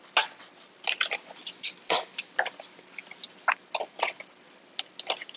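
Hands handling a cardboard juice carton and twine: soft scattered crinkles and clicks, with one sharper click about one and a half seconds in.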